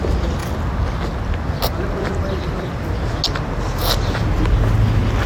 Sound effects > Human sounds and actions
HMNKiss kissing human DOI FCS2
kiss, kissing, human